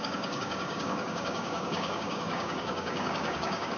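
The Mirage's man-made volcano erupting: a loud, steady rumble of burning gas flames, with a fast rattling clatter running through it.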